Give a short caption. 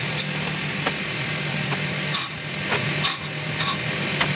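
A woodworking power tool motor runs steadily with a low hum and hiss, broken by sharp clicks and knocks at irregular intervals.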